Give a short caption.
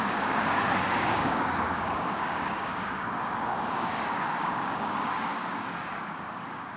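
Road traffic: lorries, vans and cars passing one after another, their tyre and engine noise swelling and fading.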